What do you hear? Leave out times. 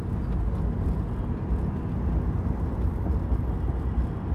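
Car driving through city traffic: a steady low rumble of road and engine noise.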